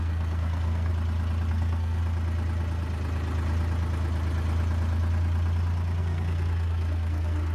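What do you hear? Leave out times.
Air-cooled three-cylinder Slanzi DVA 1550 diesel in a Staub GM440 tractor, running steadily with a deep, even hum. The engine is freshly rebuilt, with new big-end bearings, new rings and deglazed cylinders.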